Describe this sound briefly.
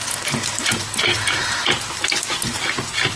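Leftover water running and dripping out of a water line, opened by pulling off the water meter, into a bucket, with scattered clinks and knocks of the metal fittings.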